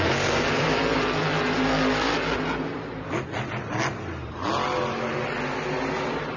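Monster trucks' supercharged V8 engines revving, pitch rising and falling, loudest for the first two seconds or so, then rising again in a fresh rev near five seconds in.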